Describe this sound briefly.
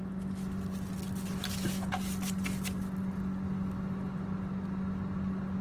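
A steady motor hum with one clear pitch.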